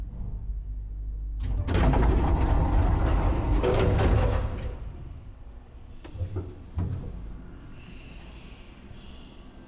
Universita deligi Studi, Milan, miniature elevator
a ride with a very small elevator, max 2 people could fit in there, i went up to the 2nd floor and back down
Milan, Italy